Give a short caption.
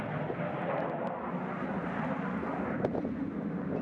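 Jet noise from an RAF BAE Hawk T1 trainer's Rolls-Royce Turbomeca Adour turbofan flying overhead, a steady rushing roar.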